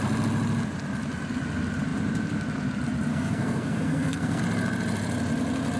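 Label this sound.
car exhaust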